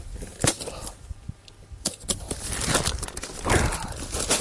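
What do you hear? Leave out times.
Cardboard box being opened and a packed inflatable kayak in its fabric carry bag lifted out and set down: rustling and scraping of bag and cardboard, with several sharp knocks.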